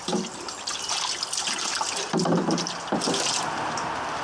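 Canal water poured from a watering can over a steel ammo box, trickling and splashing on the metal, with three short knocks, about a third of a second, two seconds and three seconds in.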